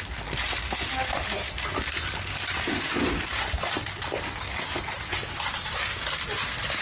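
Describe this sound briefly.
Several puppies eating dry kibble from a shallow pan: a steady, irregular run of crunching and small clicks as the pieces are chewed and knocked against the pan.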